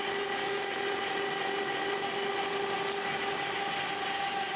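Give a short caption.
TSE70 pet food extrusion line machinery running.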